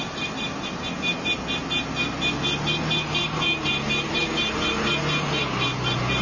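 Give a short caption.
A bus engine revving as it works through floodwater.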